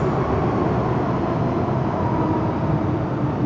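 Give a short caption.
MTR M-Train electric multiple unit arriving at a station platform.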